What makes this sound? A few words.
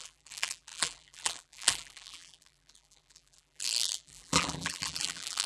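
plastic bag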